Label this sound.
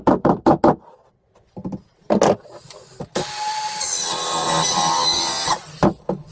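power tool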